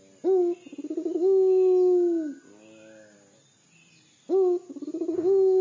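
Barbary dove (puter) cooing, twice: once about half a second in and again about four and a half seconds in. Each call is a short opening note, a quick rolling stutter, then a long drawn-out coo that falls away at the end.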